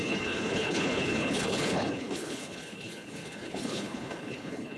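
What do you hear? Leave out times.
Freight train of autorack cars rolling past, wheels clacking over rail joints, with a steady high ringing tone held over the rumble.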